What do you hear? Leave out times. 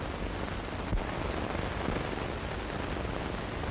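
Steady hiss of an old optical film soundtrack, broken by a few sharp clicks and pops, about five across the stretch.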